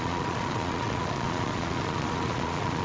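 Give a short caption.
18 HP diesel engine driving a multi-blade plastic and paper grinder, running steadily with a constant high whine over the engine noise.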